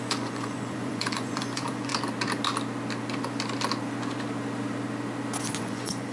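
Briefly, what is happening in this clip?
Typing on a desktop computer keyboard: soft key clicks in irregular runs over a steady low hum.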